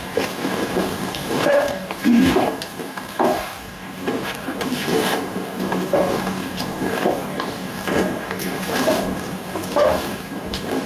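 Wooden spatula stirring raw chicken and potato pieces in an aluminium pressure cooker, with irregular scrapes and knocks against the pot as the salt is mixed in.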